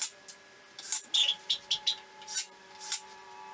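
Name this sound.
hand tool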